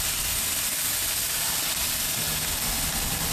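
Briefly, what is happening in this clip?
Chicken leg quarters sizzling steadily on the grate of a charcoal drum smoker running at about 450 degrees while sauce is basted on.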